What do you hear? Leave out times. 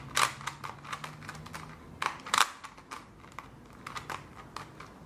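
Rubik's Clock being turned and reset by hand: irregular bursts of sharp plastic clicks from its dials and pins, some spaced out and some in quick runs.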